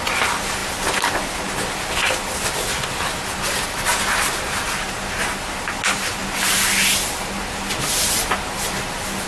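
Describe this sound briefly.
A sheet of printer paper being handled and folded on a wooden table: soft rustling and crinkling, broken by about five sharp clicks and snaps as the paper is creased, lifted and set down.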